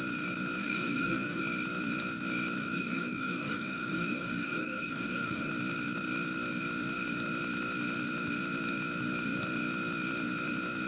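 Insect soundscape: a steady buzz like a swarm of flying insects, with continuous high-pitched whining tones held above it.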